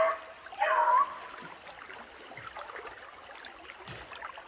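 An American foxhound baying: two short, high calls bending in pitch, about a second apart. After them only the faint trickle of running water is heard.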